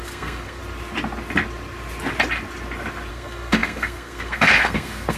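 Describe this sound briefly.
Gaming chair parts being handled during assembly: scattered clicks and knocks.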